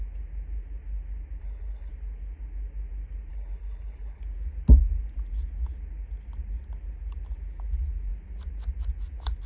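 Folded paper being handled and pressed on a tabletop over a steady low rumble, with one loud knock about four and a half seconds in. Near the end, a run of quick light ticks as an ink blending tool is dabbed along the edges of a small book-page envelope.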